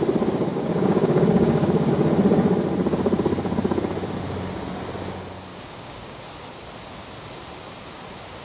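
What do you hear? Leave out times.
Helicopter flying overhead.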